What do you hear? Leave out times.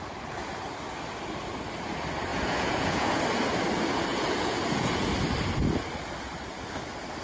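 Sea waves breaking over rocks and washing up a sandy shore.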